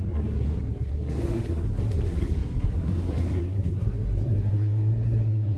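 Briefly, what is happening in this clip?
A city bus running on the road: a steady low engine and road rumble.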